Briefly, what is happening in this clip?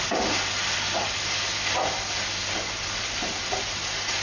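Wooden spoon stirring and scraping minced beef in a frying pan.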